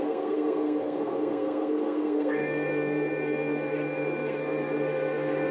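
CNC 3020 desktop router running with a steady motor hum. About two seconds in, a higher whine of several steady tones joins and holds.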